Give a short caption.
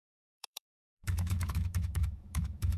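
Computer keyboard typing: about five separate keystrokes, a pause broken by two quick clicks.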